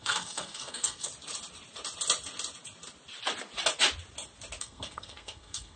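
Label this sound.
handling noise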